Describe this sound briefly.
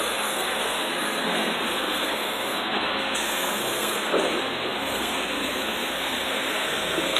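Electric arc welding on steel, a loud, steady hiss running without a break.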